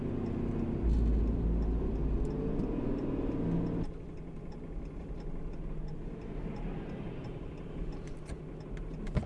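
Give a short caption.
Steady engine and road noise heard inside a pickup truck's cab while driving, with the turn signal ticking at an even pace.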